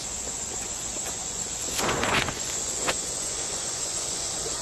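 Steady high-pitched insect chorus in summer greenery, with a brief scuffing rustle about two seconds in and a single click about a second later.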